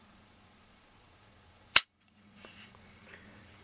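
Glock 19 Gen 5 dry-fired with a trigger pull gauge: one sharp click about two seconds in as the trigger breaks and the striker falls. The break comes at 6 pounds 4.5 ounces.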